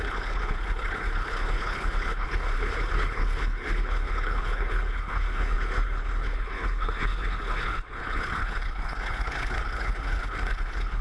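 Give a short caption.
Go-kart engine running at racing speed, heard from on board the kart, its pitch rising and falling as it accelerates out of corners and backs off for them, over a constant low rumble.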